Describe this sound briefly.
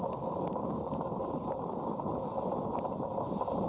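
Wind rushing over the microphone of a camera riding along on a racing cyclocross bike. It is a steady, muffled rush, with many small clicks and rattles from the bike running through it.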